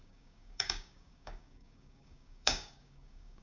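A few light, sharp clicks and taps of a small screwdriver and the developer screw being handled over a laptop's opened case and motherboard, the loudest about two-thirds of the way through.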